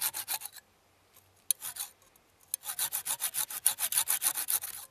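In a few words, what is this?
wood scraping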